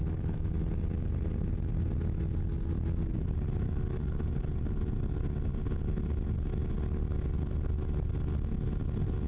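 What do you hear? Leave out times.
Kawasaki Ninja 250's parallel-twin engine running at highway cruising speed, under heavy low wind rumble on the microphone.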